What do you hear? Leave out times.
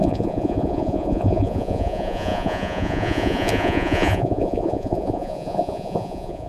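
Muffled underwater rushing noise recorded by a GoPro inside its waterproof housing.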